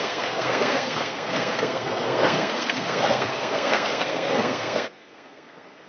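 Boiling hot spring vent (caldeira) churning and venting steam: a loud, surging, rushing noise that cuts off abruptly about four and a half seconds in, leaving only faint outdoor background.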